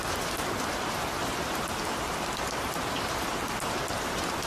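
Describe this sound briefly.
Steady rain: a dense, even hiss with many scattered sharp ticks of single drops striking.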